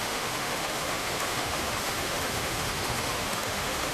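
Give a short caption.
Steady rain from an added rain-sounds track.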